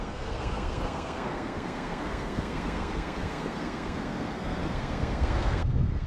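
Small waves washing onto a sandy, stony beach, a steady hiss of surf, with wind buffeting the microphone in a low rumble. The surf hiss drops away suddenly near the end.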